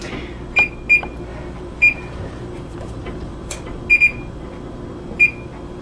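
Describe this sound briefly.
Electric range's oven control panel beeping as its keys are pressed to set the oven: about ten short, high beeps at uneven spacing, some in quick pairs, over a faint steady hum.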